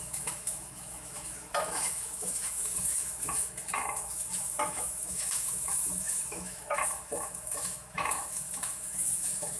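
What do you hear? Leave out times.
Minced garlic and ginger sizzling in hot oil, with a wooden spatula scraping and knocking against the pan as it is stirred.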